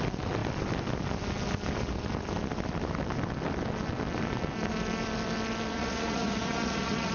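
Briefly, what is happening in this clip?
DJI Phantom 2 quadcopter's motors and propellers running with a steady whirring hum, picked up by the onboard camera with wind noise on the microphone.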